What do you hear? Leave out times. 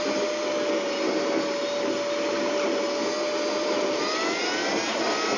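Car interior noise at highway speed: a steady rush of road and wind noise with a whine from the car's engine and drivetrain.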